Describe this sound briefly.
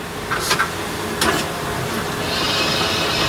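Hitachi Seiki HS 500 horizontal machining center going through a tool change: sharp metallic clunks from the tool changer and magazine.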